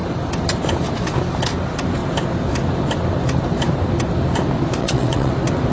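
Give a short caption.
Car driving through town, heard from inside the cabin: steady engine and road rumble.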